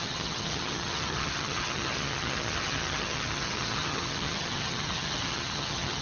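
Steady rush of water falling from a waterfall, an even, unchanging wash of noise.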